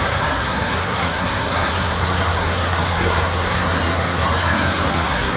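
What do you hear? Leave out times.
Shallow creek running over rocks, a steady rushing of water, with a continuous high insect trill over it.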